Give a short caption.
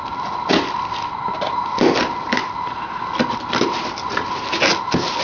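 Cardboard shipping box being prised open at one end by gloved hands: irregular scratching, tearing and tapping of cardboard.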